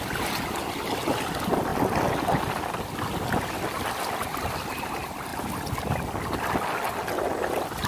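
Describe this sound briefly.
Wind buffeting the microphone over small lapping waves, with the brushless electric motor of a Vector SR80 Pro RC speedboat running at a distance as it crosses the water.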